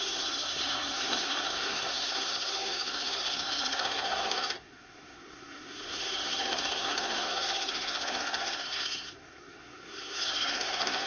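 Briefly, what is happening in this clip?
Gouge cutting a spinning yew blank on a wood lathe, shaping the vase's neck with a steady cutting noise. It comes in repeated passes: one long cut.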